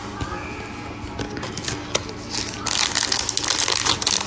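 An NBA Hoops trading-card pack's foil wrapper crinkling and tearing as it is pulled open by hand, starting about three seconds in after a few soft card-handling ticks.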